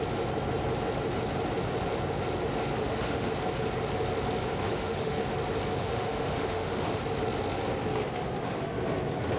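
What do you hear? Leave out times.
Diesel locomotive engine running steadily, heard from the cab while the train moves along the track, with wheel noise on the rails.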